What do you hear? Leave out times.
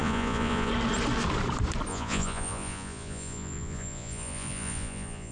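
Old Town ePDL+ electric pedal-assist drive running under power.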